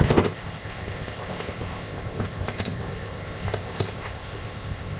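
Grab lorry's diesel engine running while its hydraulic crane grab loads rubble from skips, with a steady mechanical whine and a few knocks, the loudest about half a second in.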